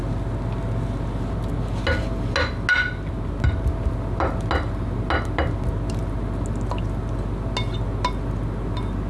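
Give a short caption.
Kitchen utensils clicking and knocking: a spatula and knife on a wooden cutting board and a rice paddle in a stainless steel pot, as irregular sharp knocks that cluster in two runs, with a steady low hum beneath.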